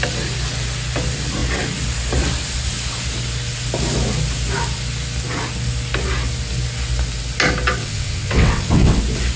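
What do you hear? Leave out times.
Meat with tomato sizzling and frying in a pan on a wood-fired stove, stirred with a spoon that scrapes across the pan.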